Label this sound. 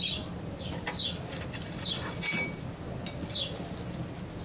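bird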